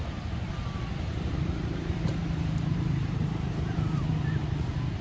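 Low hum of a motor vehicle's engine under outdoor background noise, swelling through the middle and easing off, with a few faint, short bird chirps.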